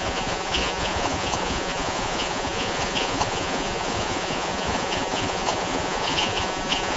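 Electric golf trolley driving itself across grass, its motor giving a faint steady hum, with small irregular ticks and chirps scattered throughout.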